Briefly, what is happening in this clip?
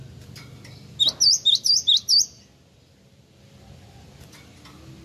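Cinereous tit (gelatik wingko) singing.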